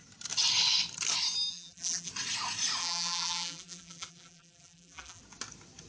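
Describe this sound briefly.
Plastic DX Sakanamaru toy sword being handled and folded: scattered sharp clicks of its plastic parts.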